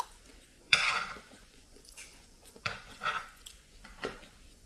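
Someone eating from a frying pan with a fork: soft chewing, with a few clicks and scrapes of the fork against the pan, the sharpest about a second in.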